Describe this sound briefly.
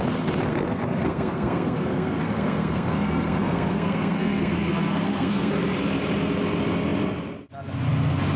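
Tata truck's diesel engine running steadily under way, heard from inside the cab as a low drone mixed with road noise.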